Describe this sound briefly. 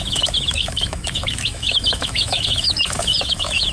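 A group of young domestic chicks peeping: many short, high chirps overlapping without a break, with an occasional sharp tap.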